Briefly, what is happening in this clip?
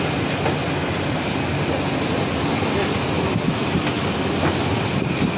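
Steady rushing air-conditioning noise in an airliner cabin.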